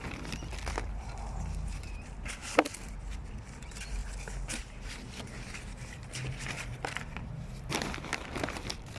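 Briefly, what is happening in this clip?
Potting soil being pressed and patted down by a hand in a rubber glove around a plant in a pot, heard as bouts of rustling and crumbling.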